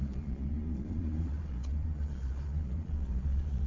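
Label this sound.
car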